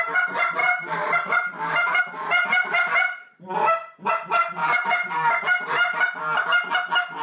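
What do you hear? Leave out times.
A goose call blown by a person.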